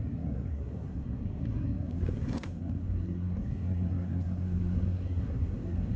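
Steady low hum of an engine running, with one short sharp click about two and a half seconds in.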